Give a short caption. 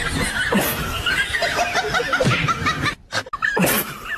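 People laughing.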